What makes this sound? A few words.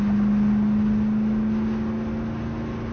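SUV exhaust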